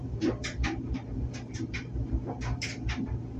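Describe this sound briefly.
Clothes dryer running: a steady low motor hum with irregular knocks and clicks from the load tumbling in the drum.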